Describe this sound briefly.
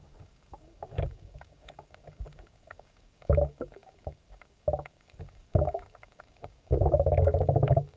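Muffled underwater sound from a camera held under shallow sea water: scattered short bumps and water sloshes.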